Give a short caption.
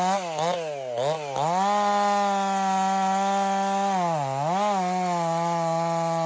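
Two-stroke chainsaw making a felling cut through a standing tree trunk.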